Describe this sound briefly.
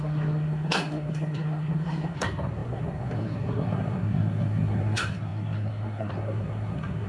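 Irregular sharp metal clicks and clinks of a wrench working the bolts at a motorbike's rear wheel and exhaust, with chickens clucking in the background.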